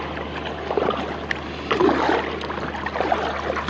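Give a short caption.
Kayak paddling: the double-bladed paddle dipping and pulling through the water with splashes, drips and a few sharp clicks.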